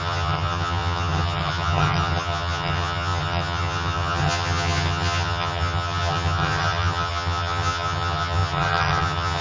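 Aquarium pump running with a steady low electric hum that does not change.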